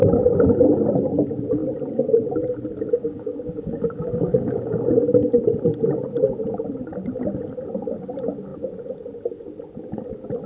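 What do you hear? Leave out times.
Scuba divers' exhaled breath bubbling and gurgling out of their regulators, recorded underwater.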